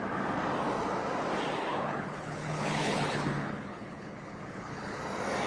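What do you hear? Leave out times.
Road noise from a moving car.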